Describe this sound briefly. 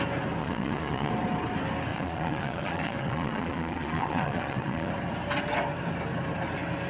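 Tractor engine running steadily under load as it pulls a mouldboard plough through dry, cloddy soil.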